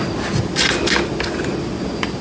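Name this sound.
handling noise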